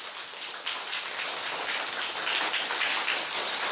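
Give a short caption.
A classroom of children clapping.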